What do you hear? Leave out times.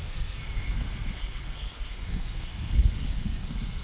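Field ambience: a steady high-pitched insect chorus over a low, uneven rumble of wind.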